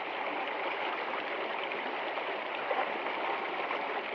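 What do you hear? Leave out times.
Small rocky stream running over a low cascade: a continuous, even rush and splash of running water.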